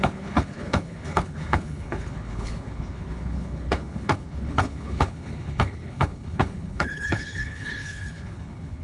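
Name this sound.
knife chopping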